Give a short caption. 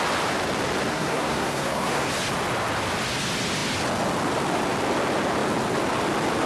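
Steady rushing hiss of a helicopter in flight, heard from inside the cabin, swelling slightly now and then.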